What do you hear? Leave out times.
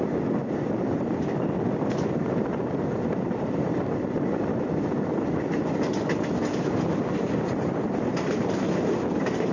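Running noise of a moving train.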